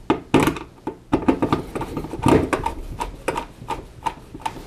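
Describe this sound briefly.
Hand screwdriver turning the two mounting screws of a wall light switch into its metal device box: a string of small, faint clicks and scrapes.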